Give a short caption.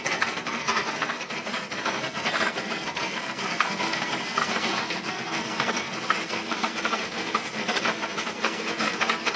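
Belt-driven cutting machine running, its cutter wheel grinding into the steel shell of a refrigerator compressor to cut it open.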